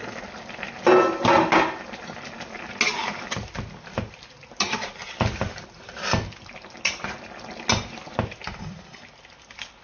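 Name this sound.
cooking pan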